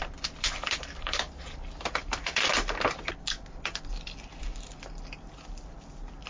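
Plastic pouch of a ready-to-eat chicken breast crinkling and crackling as it is peeled open, with one louder rustle just under two and a half seconds in, then biting into the chicken and chewing.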